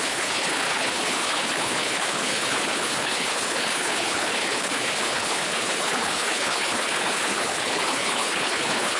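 Steady, even hiss of background noise with no distinct sounds standing out.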